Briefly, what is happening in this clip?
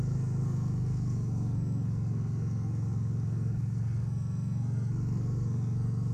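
Yamaha Virago 250's small air-cooled V-twin engine running steadily while the motorcycle is ridden.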